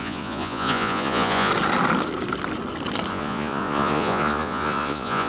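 Small hard wheels of a rolling backpack rumbling steadily over a concrete sidewalk, with a few clicks as they cross the joints.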